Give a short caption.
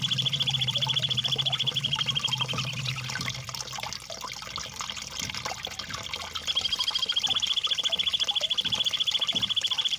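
Trickling water runs throughout.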